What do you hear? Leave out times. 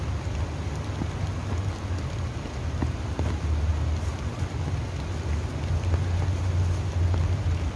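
Heavy rain falling steadily on the umbrellas overhead, with a steady low rumble beneath.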